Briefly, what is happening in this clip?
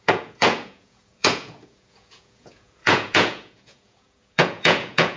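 Hammer tapping the joints of a small glued wooden shelf section to seat them. About eleven sharp strikes come in quick clusters of one to three.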